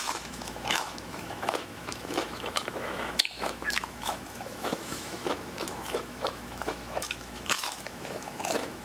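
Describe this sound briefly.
A person biting into and chewing McDonald's chicken nuggets dipped in barbecue sauce: many short, irregular chewing sounds one after another.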